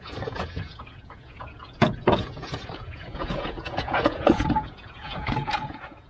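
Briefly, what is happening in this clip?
Coolant draining and dripping out of a GM Ecotec engine's open water outlet port after the housing has come off, broken by several sharp clicks and knocks.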